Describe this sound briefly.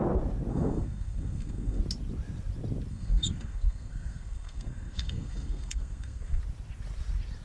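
Wind rumbling on the microphone of a body-worn GoPro.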